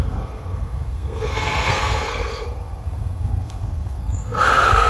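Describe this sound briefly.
A man breathing slowly and deeply close to the microphone, a relaxation exercise.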